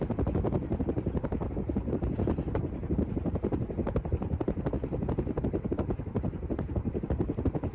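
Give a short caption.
50" Casablanca Delta II ceiling fan with four blades running, its air stream buffeting the microphone in a fast, uneven chopping of wind noise.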